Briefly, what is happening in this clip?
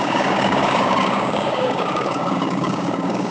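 Police helicopter's engine and rotor running steadily, a dense mechanical drone heard from on board.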